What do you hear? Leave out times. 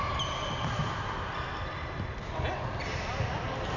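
Badminton being played in a large, echoing sports hall: sharp racket hits and thuds of feet on the court, recurring throughout, under indistinct voices.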